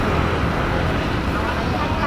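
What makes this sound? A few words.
road traffic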